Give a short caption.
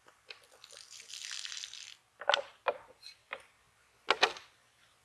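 Plastic drink bottle with water in it being handled: a rustle of its torn label.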